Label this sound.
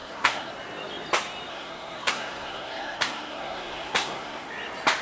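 clicks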